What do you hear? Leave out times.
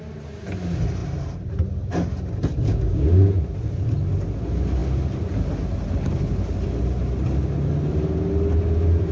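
Suzuki Jimny off-road 4x4 engine running under load, heard from inside the cab.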